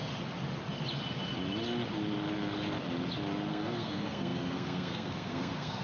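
A motor vehicle engine running, its pitch rising and falling several times.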